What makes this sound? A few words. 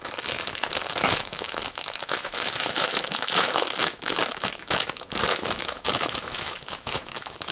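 crunchy food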